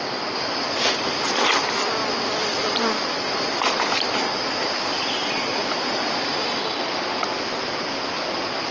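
Steady high-pitched insect drone, with a few short clicks scattered through it.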